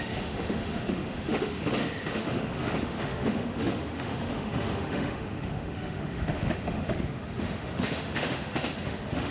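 Autorack freight cars rolling past on a curve, their steel wheels giving a steady rumbling clatter over the rails. A thin high wheel squeal sounds at the start, and a quick run of sharp clacks comes about seven and a half seconds in.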